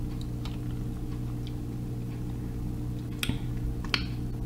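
A few faint, short wet mouth clicks from eating a barbecue chicken wing and licking the fingers, over a steady low hum.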